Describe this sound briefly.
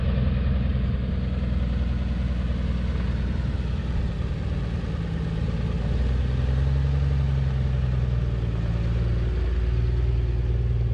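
1957 Chevrolet pickup's engine running as the truck moves slowly, its engine speed rising and easing a few times.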